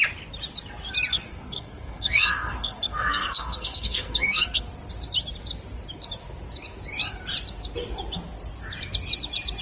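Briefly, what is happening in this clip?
Chickens' chicks peeping: a steady stream of short, high chirps and quick runs of chirps, several birds overlapping.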